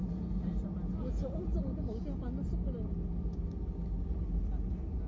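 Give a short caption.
Airliner cabin noise while taxiing after landing: a steady low rumble from the engines and the wheels rolling on the taxiway, with faint passenger voices under it.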